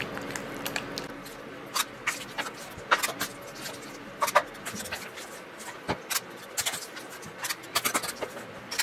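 Stainless steel cookie scoop scraping through ground-beef mixture in a stainless mixing bowl and against the metal muffin pan, with irregular scrapes and sharp metallic clicks as portions are scooped and released.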